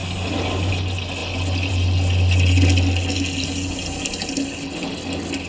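Water being poured into a truck's radiator, running steadily into the filler, over a low steady hum.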